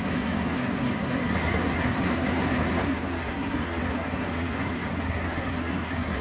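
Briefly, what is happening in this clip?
Commercial front-loading washing machine (Nortec/Primus P6) spinning its drum fast, a steady motor and drum hum.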